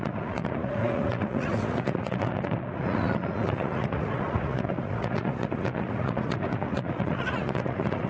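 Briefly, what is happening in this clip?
Aerial fireworks shells bursting in quick succession.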